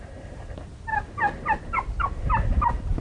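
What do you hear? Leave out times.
A turkey tom gobbling.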